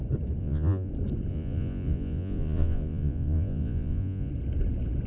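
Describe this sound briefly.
Underwater noise as heard by a camera in its housing below a waterfall: a steady low rumble of moving water, with scattered small clicks and knocks.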